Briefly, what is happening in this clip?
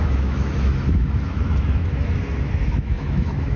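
A motor vehicle's engine running steadily close by, a continuous low hum with a noisy haze over it.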